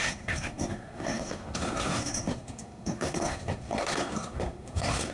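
Pomchi puppy chewing and tearing at a piece of cardboard: irregular crunching and crackling as its teeth work the card.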